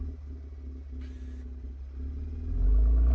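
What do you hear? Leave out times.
Kia Stinger GT's 3.3-litre twin-turbo V6 through a Bastuck aftermarket exhaust, idling and blipped in a series of short revs.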